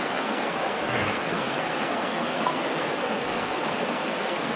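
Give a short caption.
Small mountain stream flowing, a steady, even rush of moving water.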